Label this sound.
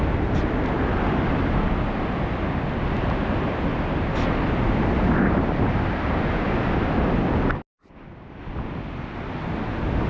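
waterfall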